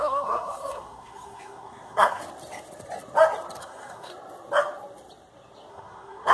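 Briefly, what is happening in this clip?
Howler monkeys calling.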